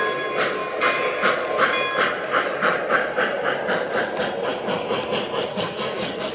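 Weaver O gauge Southern PS-4 Pacific steam locomotive's Proto-Sound 3.0 sound system chuffing in an even rhythm of about two to three beats a second. Under it runs a steady rumble of the model's metal wheels rolling on the track as the passenger cars pass. The chuffing fades slightly toward the end.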